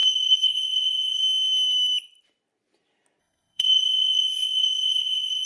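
A whistle blown in two long, steady, high notes with a pause of about a second and a half between them. Its tone drives the sand-covered plastic membrane stretched over the bucket into a standing-wave pattern.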